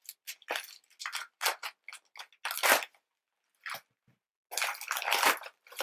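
A subscription mailer package being opened by hand: scattered crackles and crinkles of packaging, then about five seconds in a denser run of continuous rustling.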